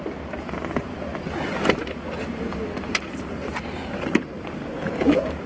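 Scattered knocks and clicks of seats being handled and taken out inside a small minivan, over a steady low rumble.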